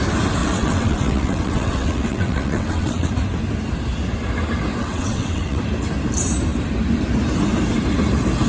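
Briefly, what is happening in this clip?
Florida East Coast Railway freight train's trailer-carrying cars rolling past: a steady rumble of steel wheels on the rails.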